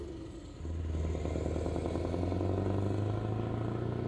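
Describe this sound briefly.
Scania R500 V8 lorry with loud pipes pulling away under load, its deep exhaust note climbing through the gears.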